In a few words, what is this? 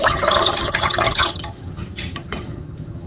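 pouring liquid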